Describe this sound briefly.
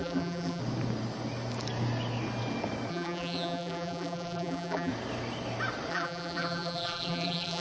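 Wild birds calling outdoors.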